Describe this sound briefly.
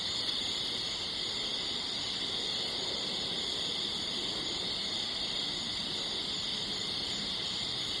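Steady chorus of night insects such as crickets, a constant high buzz that neither rises nor falls, over a low even hiss.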